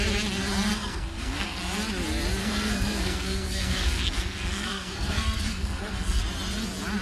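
Several small children's motocross bikes racing, their engines revving up and down in overlapping rising and falling whines. The sound stops suddenly just before the end.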